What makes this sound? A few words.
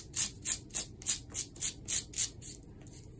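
marker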